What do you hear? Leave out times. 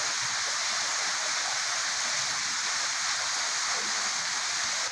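Small waterfall spilling down a rock face: a steady hiss of falling and splashing water.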